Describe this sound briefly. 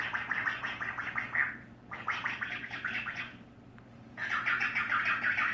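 African grey parrot vocalizing.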